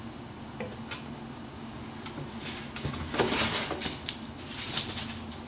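Cats scrambling in and out of a wooden vanity drawer: scattered knocks and scuffles, a couple of light clicks about half a second in, then a busy run of bumps and scrabbling between about two and a half and four and a half seconds in.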